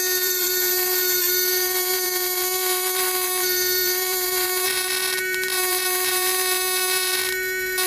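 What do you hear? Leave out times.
Homemade high-voltage electro-fishing inverter running, giving a steady high-pitched electrical buzz with many overtones.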